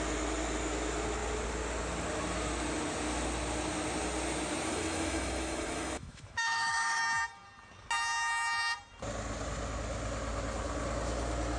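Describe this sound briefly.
Chinese-built diesel multiple unit's engine running with a steady drone and a faint whine that rises slowly in pitch.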